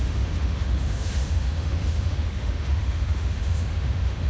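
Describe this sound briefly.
Freight cars of a mixed freight train (tank cars, autoracks, boxcars, gondolas) rolling past close by: a steady heavy rumble of steel wheels on rail.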